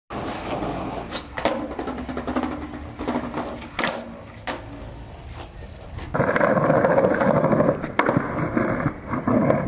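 Skateboard wheels rolling over concrete and paving, with several sharp wooden clacks from the board's tail popping and landing. The sound changes abruptly about six seconds in, and more clacks follow.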